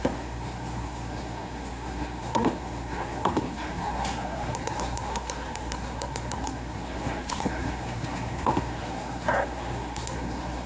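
Clicks and taps of a computer mouse and keyboard during editing: a few sharp, louder clicks among a run of lighter, quicker ticking.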